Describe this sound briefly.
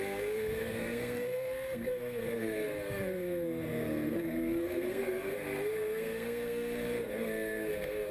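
1968 Trans-Am Camaro race car's small-block Chevrolet V8 at racing speed, heard from inside the cabin, its revs falling and climbing again several times as the car slows and accelerates around the track.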